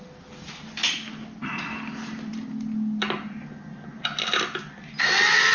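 Cordless drill-driver running in the clutch cover screws of a Ducati 400SS engine. A sharp click and handling noises come first, then a few short trigger bursts, then about a second of steady motor whir near the end, the loudest sound.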